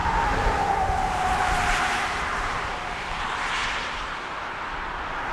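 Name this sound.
jet engine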